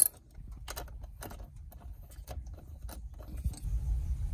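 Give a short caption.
Metal clicks and clinks of a ratchet and a 7 mm socket being handled and snapped together, some with a short metallic ring. Later comes a low rumble with scattered plastic clicks as the seat's wiring connector is worked loose under the seat.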